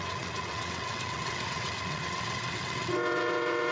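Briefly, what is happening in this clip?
CSX freight locomotive's multi-note air horn sounding the grade-crossing signal: long, long, short, long. Underneath runs the steady rumble of the moving train.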